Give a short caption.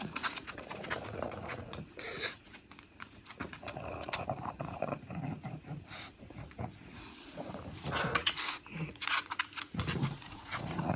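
Pug sniffing and snuffling as it noses through clothes in a laundry basket, with light clicks and cloth rustles.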